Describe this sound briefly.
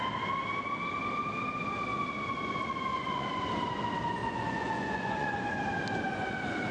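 Sirens of FDNY fire apparatus responding on a run. Long slow wails rise and fall.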